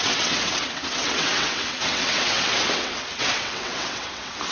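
Rustling and crinkling of a 509 Ether snowmobile jacket's shell fabric as it is pulled out, handled and unfolded, coming in several swells.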